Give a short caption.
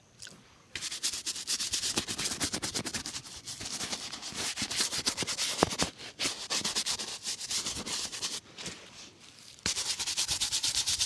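Small bristle shoe brush scrubbing a leather shoe in rapid back-and-forth strokes.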